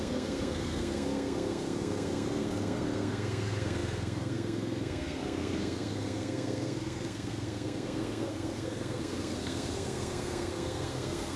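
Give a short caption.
Street traffic: motorcycles and cars running and passing along a wet road, a steady, unbroken engine noise.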